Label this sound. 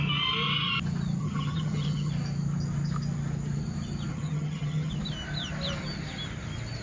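chicken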